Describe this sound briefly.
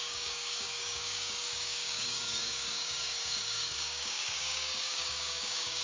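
Small right-angle grinder with a sanding disc running on steel frame tubing: a steady whine under a continuous grinding hiss.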